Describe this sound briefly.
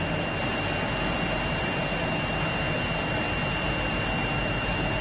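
Chencan CC-M1325AS4 multi-spindle CNC router cutting a wooden panel: the spindle's steady high whine over the loud, even rushing noise of the cut, unchanged throughout.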